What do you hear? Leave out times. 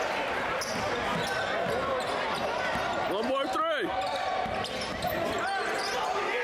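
Basketball game sound in a gym: the ball bouncing on the court and voices of players and spectators echoing in the hall.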